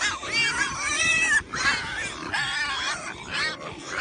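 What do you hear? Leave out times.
A herd of pigs squealing and grunting, many wavering calls overlapping.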